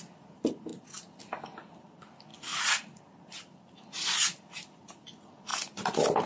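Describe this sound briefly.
Paring knife cutting fresh zucchini into small chunks by hand: a run of short, crisp cutting clicks, with pieces falling into a plastic bowl.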